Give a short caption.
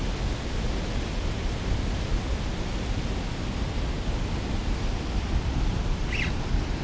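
Steady rush of turbulent water churning and foaming below a dam spillway.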